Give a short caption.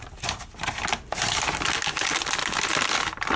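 Foil pouch packaging crinkling as sealed plastic packets are handled and pulled out of it.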